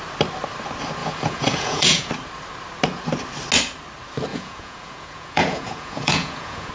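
Painted wooden blocks knocking against each other and the wooden train car as they are stacked onto its pegs: four sharp wooden clacks with lighter taps between.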